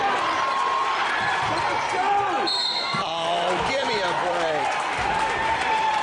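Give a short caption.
Basketball being bounced on a hardwood gym floor during a game, under a steady background of indistinct crowd voices in a large gymnasium.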